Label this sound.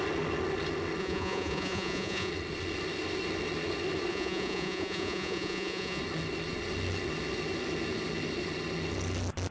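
engine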